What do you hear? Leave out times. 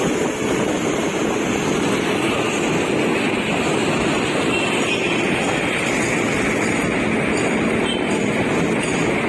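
Steady road and traffic noise heard from a moving vehicle in dense city traffic: engines and tyres running continuously.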